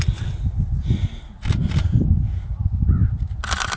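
Low rumble of wind on the microphone. Near the end comes a short burst of rapid sharp clicks from a camera shutter firing a quick series of frames.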